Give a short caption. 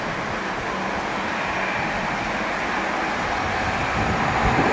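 A train approaching on the main line, growing steadily louder as its wheel-on-rail noise builds.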